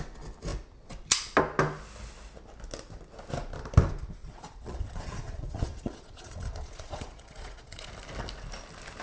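A cardboard box being slit open with a utility knife and its end flaps torn and pulled open: scraping, tearing and tapping of cardboard, with a sharp knock about three and a half seconds in. Near the end, plastic wrapping rustles as parts are handled inside the box.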